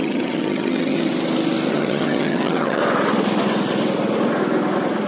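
Go-kart engines running in a race: a steady, buzzing engine drone that swells a little about two and a half seconds in.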